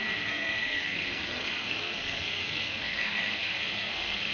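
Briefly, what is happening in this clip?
Steady loud hiss of steam escaping from a Škoda-built class 556.0 2-10-0 steam locomotive standing under steam, with a thin steady whistling tone running through it.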